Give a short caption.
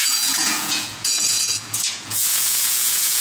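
Laser pipe cutting machine cutting a thin-walled welded tube.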